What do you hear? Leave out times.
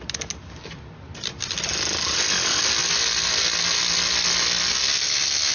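Power ratchet loosening a seized front brake caliper mounting bolt: a few ratchet clicks.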